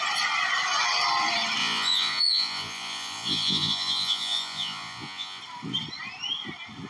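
Birds calling and chirping, a mix of short squeaky calls and rising and falling whistles, with one sharp call about two seconds in.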